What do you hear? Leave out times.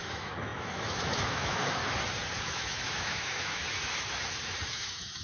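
A mass of heavy snow sliding off a corrugated metal roof and tumbling to the ground.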